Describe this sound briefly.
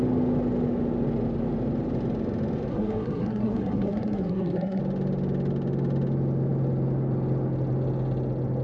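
Dodge Charger SRT Hellcat's supercharged 6.2-litre HEMI V8, heard from inside the cabin, running steadily at highway speed.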